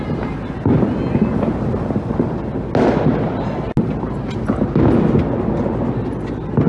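Fireworks going off: a series of sharp bangs at uneven gaps of one to two seconds, each trailing off in an echo. The loudest are about two and a half and four and a half seconds in.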